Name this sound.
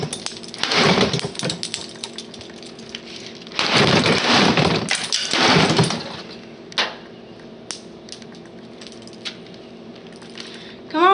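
breaking plastic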